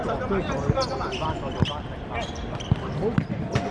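Futsal ball kicked on a hard court: four sharp thuds spread through the moment, the loudest near the end, with players shouting.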